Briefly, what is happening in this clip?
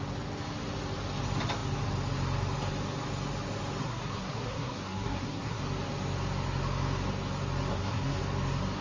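JCB 3DX backhoe loader's diesel engine running under load as the backhoe arm digs and swings, heard from the operator's seat.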